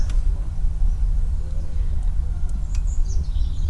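Steady low outdoor rumble on the microphone, with a faint click just after the start and a few faint high bird chirps near the end.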